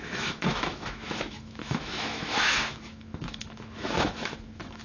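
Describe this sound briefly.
Cardboard shipping box being opened by hand: irregular rustling and scraping of cardboard and packing tape tearing, with a few sharp clicks and knocks scattered through.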